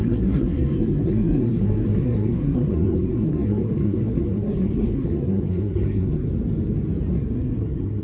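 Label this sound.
airplane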